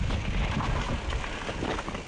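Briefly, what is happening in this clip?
Wind buffeting the microphone of a camera riding on a titanium hardtail mountain bike as it rolls down a dirt and rock singletrack, with tyre noise and small rattles and knocks from the bike over the bumps.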